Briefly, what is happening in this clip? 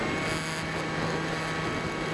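Bixler foam RC plane in flight, heard from its onboard camera: a steady rush of wind.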